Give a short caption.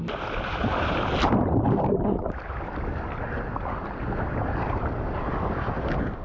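Rushing water and wind buffeting a GoPro's microphone while surfing.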